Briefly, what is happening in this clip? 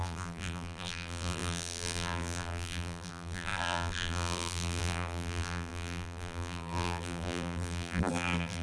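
Close-up eating sounds: wet chewing, lip-smacking and slurping, in short irregular bursts over a steady low hum.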